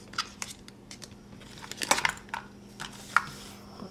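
Scattered light clicks and taps of hands handling a hard knife sheath and its belt-clip screws, with a quick cluster of rattles about two seconds in, the loudest of them.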